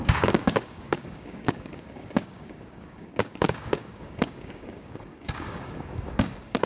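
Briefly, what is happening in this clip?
Fireworks display: aerial shells bursting in an irregular run of sharp bangs and crackles over a low rumble.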